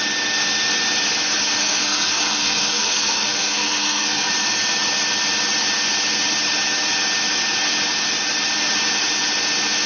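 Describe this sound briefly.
Dual-spindle CNC router's HSD spindles running at speed while a router bit cuts 5 mm aluminium composite panel (aluminium–polyethylene–aluminium): a steady high spindle whine over a constant hiss of cutting, with no change in pace.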